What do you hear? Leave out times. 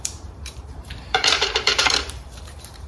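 Old piston ring being taken off a Holden grey motor piston and put down on the bench: light metal clicks.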